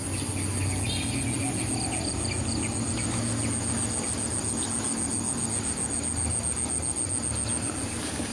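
Insect chirping in a high, fast, evenly pulsed trill that grows slightly louder and stops shortly before the end, typical of a cricket in the field at dusk.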